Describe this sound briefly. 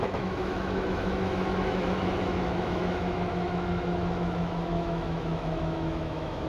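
Running sound of a Seibu 2000 series electric train, an armature-chopper-controlled commuter set: continuous rumble with a steady motor and chopper hum.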